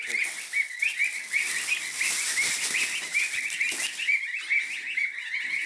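A group of two-week-old goslings peeping continuously, many short rising calls a second. A burst of rustling comes about halfway through as one is caught.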